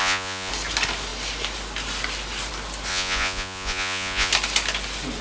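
Cocker spaniel puppies' paws scuffling on sheets of newspaper as they play, giving short, crisp bursts of paper rustling every second or so.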